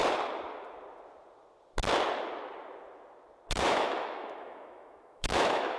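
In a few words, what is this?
handgun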